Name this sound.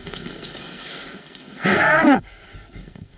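human voice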